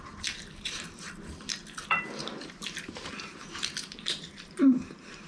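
Close-up eating of crispy fried chicken: crunchy bites and chewing, a run of short crackles and mouth clicks. A brief vocal sound about four and a half seconds in is the loudest moment.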